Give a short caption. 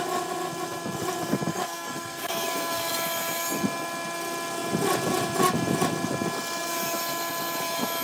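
Wood lathe running with a steady motor whine while a hand-held tool cuts into the inside of a spinning wooden cup. The cutting adds a rough scraping hiss that comes and goes as the tool is pressed in.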